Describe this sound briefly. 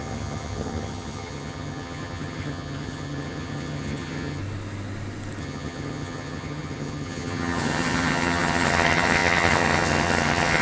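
Massey Ferguson 6480 tractor's diesel engine running steadily under load while its Lely Terra 600-45 power harrow works peat soil.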